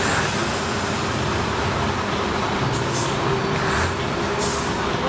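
Two semi-truck tractor units, a Scania and a Volvo, idling side by side at a drag-race start line, with a steady low engine rumble and a held whine. Two brief hisses come about three and about four and a half seconds in.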